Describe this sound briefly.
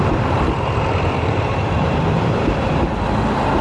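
Three-car Kanto Railway KiHa 310 diesel railcar train passing close by.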